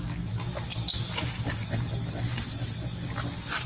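Steady high-pitched insect drone, with a cluster of short sharp clicks about a second in, one much louder than the rest, and fainter scattered ticks after it.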